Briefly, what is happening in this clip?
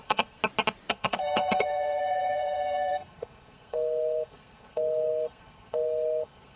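Telephone sounds: a quick run of keypad dialing tones, a held tone.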